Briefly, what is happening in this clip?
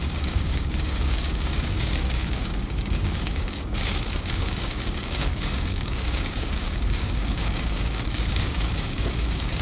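Heavy rain falling on a car's windscreen and roof, heard inside the cabin over the steady low rumble of tyres on a wet road.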